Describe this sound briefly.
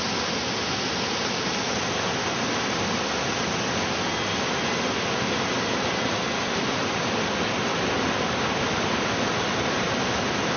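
Waterfall cascading over rocks: a steady, unbroken rush of falling white water.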